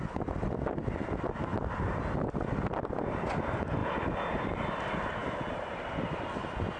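Boeing 767-300 airliner on final approach, its twin turbofan engines giving a steady jet noise, with a high engine whine joining about halfway through.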